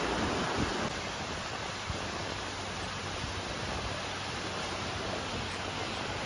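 Fast-flowing mountain stream rushing over rocks: a steady, even rush of water.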